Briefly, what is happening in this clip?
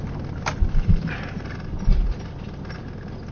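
Inside a campervan, the engine and road noise die down as the van slows.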